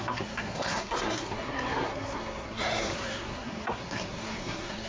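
A ladle knocking against a bucket of chum and chum splashing into the sea, with a few sharp knocks and a short splash about three seconds in, over the low steady drone of a boat engine running slow ahead.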